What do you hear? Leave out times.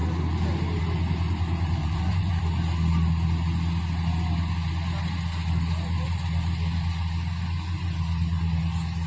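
Rice combine harvester's engine running with a steady low drone as the machine works through the paddy.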